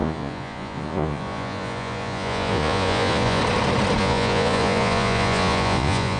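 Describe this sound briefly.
Scania R490 truck's diesel engine idling steadily.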